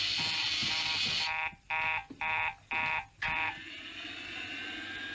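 Electric alarm buzzer sounding, steady at first and then in short broken bursts, stopping a little before four seconds in. A faint whine slowly rising in pitch follows it.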